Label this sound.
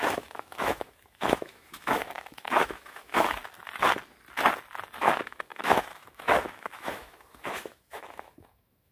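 footsteps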